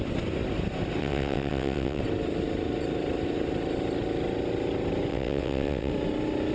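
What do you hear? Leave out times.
Racing kart engine heard from a camera mounted on the kart.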